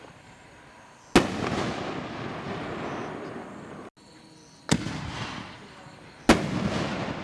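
Firework bangs from a 6-inch canister aerial shell: three sharp reports, about one and a half seconds in, about five seconds in and near the end, each followed by a long rumbling tail.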